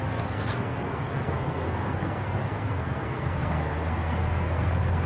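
Steady city traffic rumble, with a low engine drone swelling louder in the second half as a vehicle passes.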